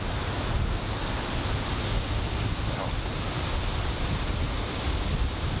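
Wind blowing across an outdoor microphone: a steady low rumble with a rushing hiss over it.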